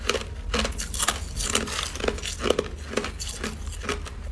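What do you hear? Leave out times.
Thin sheets of hard clear ice being bitten and crunched in the mouth: a dense run of sharp, crackling crunches with a few brief lulls.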